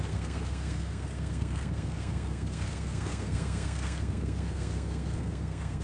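Steady wind rumble on the microphone over the wash of sea and surf, with a wooden fishing boat running under power through the waves.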